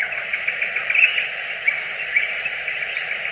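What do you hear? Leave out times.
A nightingale singing at dusk.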